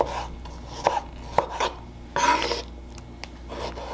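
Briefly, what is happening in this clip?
A large kitchen knife dicing peeled tomatoes on a wooden cutting board.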